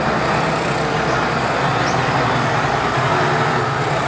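Farm tractor's diesel engine running steadily, a low even hum, as a buck-rake tractor pushes grass up a silage clamp.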